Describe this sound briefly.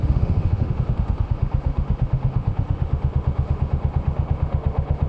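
Royal Enfield Hunter 350's 349 cc single-cylinder engine running at low revs, its exhaust pulsing in a steady, even beat.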